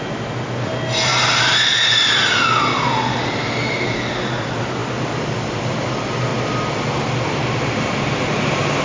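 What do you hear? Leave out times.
JR Central 315 series electric multiple unit pulling away from a platform: over a steady hum.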